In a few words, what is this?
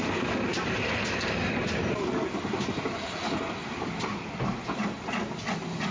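steam locomotive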